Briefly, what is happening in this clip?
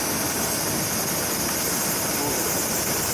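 Steady hiss of heavy rain falling.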